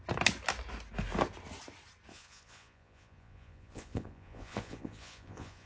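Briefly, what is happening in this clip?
Glossy paper sticker sheet and magazine pages rustling and crinkling as stickers are peeled off and pressed on, in short, irregular rustles and clicks with brief quiet gaps.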